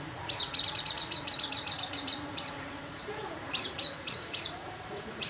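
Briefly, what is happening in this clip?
Caged white-eye (pleci) singing hard, in rapid bursts of high chirps and trills.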